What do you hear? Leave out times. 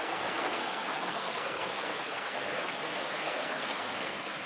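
Small woodland brook running over rocks and little cascades, a steady rushing of water.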